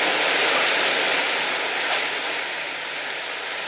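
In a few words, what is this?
sea waves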